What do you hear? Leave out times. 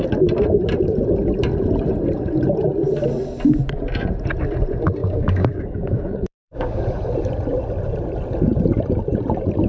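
Underwater sound picked up by a camera in its waterproof housing: a dense, muffled rush of water noise.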